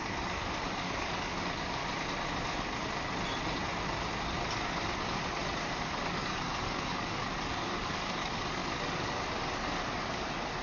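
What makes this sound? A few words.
bus engine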